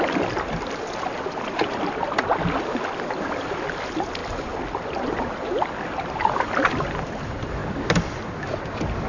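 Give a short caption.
Canoe on open lake water: paddle strokes and small splashes against the hull.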